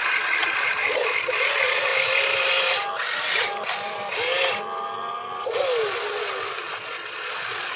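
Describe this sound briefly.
Electric motors of a toy RC excavator whining steadily as the boom, arm and bucket move and the upper body swings.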